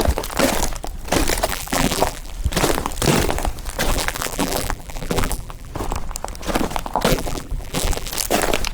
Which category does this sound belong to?
Sound effects > Human sounds and actions